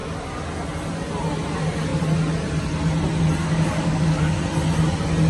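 A steady low mechanical hum over a noisy indoor background, growing a little louder after the first couple of seconds.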